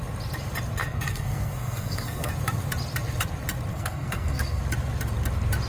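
A small engine running steadily with a low hum, with light, evenly spaced ticks about three a second.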